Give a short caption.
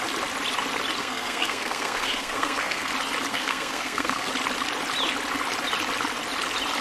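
Water trickling and splashing steadily down a small homemade tabletop fountain.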